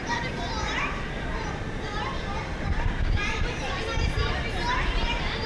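Young children's high voices chattering and calling out over the general talk of a crowd.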